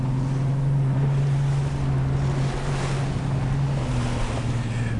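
Motorboat running at steady speed through chop: a steady low engine drone under hull spray and water rushing past, with heavy wind buffeting the microphone.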